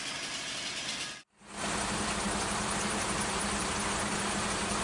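Idling engines of emergency vehicles, a steady rumble. After a brief dropout about a second in, a closer, steady engine hum with a constant low tone.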